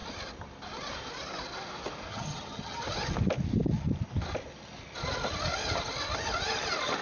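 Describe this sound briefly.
Radio-controlled scale rock crawlers' electric motors and geared drivetrains whining as they climb over rocks, the whine swelling and dropping as the throttle is worked and stopping briefly a few times.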